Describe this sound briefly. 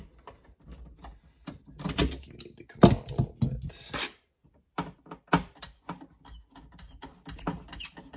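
Irregular clicks, scrapes and knocks of metal pliers and a ground wire against the metal breaker panel box as the wire is worked into place on the ground bar.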